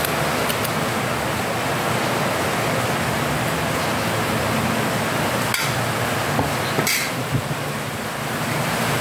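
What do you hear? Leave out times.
Heavy rain falling in a steady hiss, with a few brief clicks of a knife against a metal plate and cutting board.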